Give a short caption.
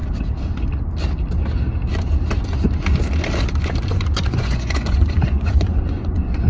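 A person chewing and handling a crinkly paper fast-food bag while eating fries and a burger, with many small scrapes and crunches over a steady low rumble.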